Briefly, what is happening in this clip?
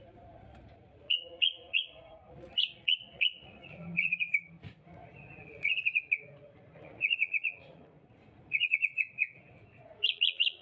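Yellow-vented bulbul calling.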